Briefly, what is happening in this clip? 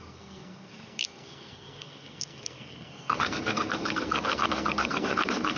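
Birds chirping, with faint knife work on wood.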